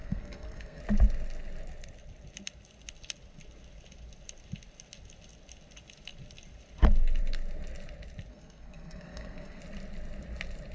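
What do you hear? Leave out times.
Underwater ambience picked up by a camera mounted on a speargun.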